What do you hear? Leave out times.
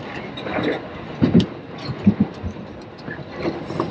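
JR Yamanote Line electric commuter train running over the track, heard from inside the car at the front: a steady rumble with irregular clacks and knocks as the wheels cross rail joints and points.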